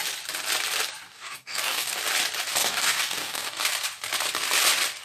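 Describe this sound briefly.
Clear plastic drill packets, a joined strip of small resealable bags of diamond-painting drills, crinkling as they are handled and spread out.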